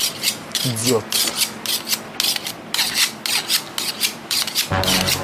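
Two kitchen knives scraped blade against blade in quick repeated strokes, about three a second. A low steady drone joins near the end.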